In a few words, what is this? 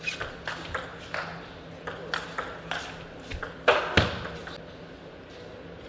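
table tennis ball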